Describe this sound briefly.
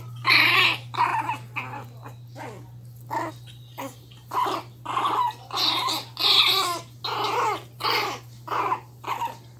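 Miniature pinscher puppies growling in play as they tug at a cloth toy: a fast, unbroken string of short growls.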